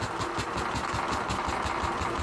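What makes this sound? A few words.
paintbrush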